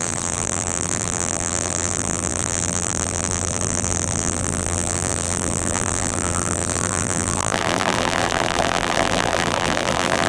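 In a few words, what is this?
stream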